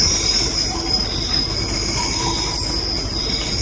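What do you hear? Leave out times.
Night chorus of crickets and other insects: a steady high-pitched trill.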